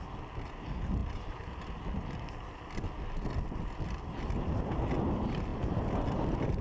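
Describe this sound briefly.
Wind buffeting a chest-mounted action camera's microphone while riding a bicycle on a paved road.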